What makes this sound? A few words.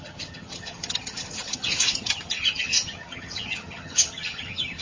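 candy wrapper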